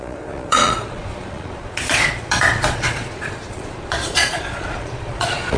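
Wooden spoon scraping and knocking drained tuna out of a tin can into a stainless steel mixing bowl: a sharp clink about half a second in, then several lighter knocks and scrapes.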